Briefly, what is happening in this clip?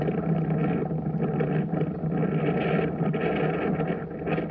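A motor running steadily with a deep, even hum.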